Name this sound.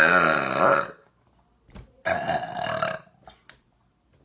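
burp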